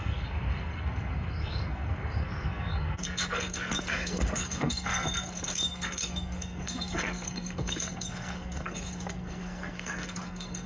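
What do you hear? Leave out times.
A shepherd-mix puppy playing rough with a person's hand: irregular scuffling, clicks and knocks, with short dog noises among them, over a steady low hum.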